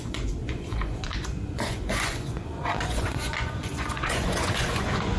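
Foil-plastic sachets crinkling and rustling as they are handled and packed into a small cardboard box, in irregular short crackles.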